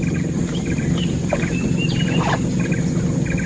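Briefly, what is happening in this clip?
A small river boat's motor running with a steady low drone as the boat moves along, while short chirping calls repeat over and over above it.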